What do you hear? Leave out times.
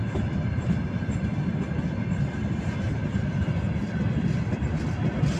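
Freight train of open gondola wagons rolling past: a steady rumble of steel wheels on rail with a faint clatter of wheels over rail joints.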